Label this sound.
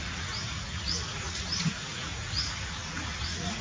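forest ambience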